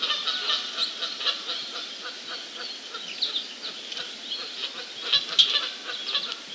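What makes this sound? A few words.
animal chorus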